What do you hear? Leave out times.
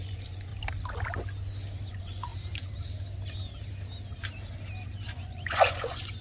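Shallow water trickling, dripping and lightly splashing around hands, a mesh basket and an aluminium pot, with scattered small knocks.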